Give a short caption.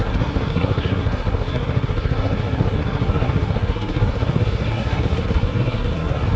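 Motorcycle engine running steadily while riding, an even low pulsing note with no change in pace.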